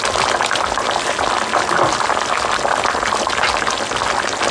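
Seafood gumbo boiling in an enamelled cast-iron pot: a steady run of small bubbling pops.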